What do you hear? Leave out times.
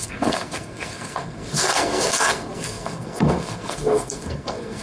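Hands pressing and gathering crumbly tart dough on a silicone baking mat: soft, irregular crackling, rustling and pats of the dough.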